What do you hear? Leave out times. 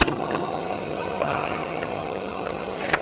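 Steady fan or blower noise from the repair bench.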